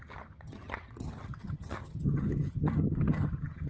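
Footsteps crunching on gravel as people walk, a string of short steps. In the second half comes a louder low rumble on the microphone lasting about a second.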